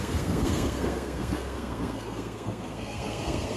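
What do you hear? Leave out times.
Small lake waves breaking and washing onto a gravel beach among driftwood, with wind buffeting the microphone.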